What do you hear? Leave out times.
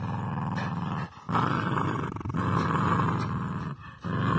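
An American Staffordshire terrier puppy and a Border terrier growling in play as they tug on a rope toy: long growls in about four stretches, with short breaks between them.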